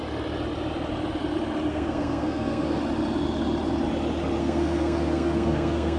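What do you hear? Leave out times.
Diesel engine of a Bobcat T595 compact track loader idling steadily.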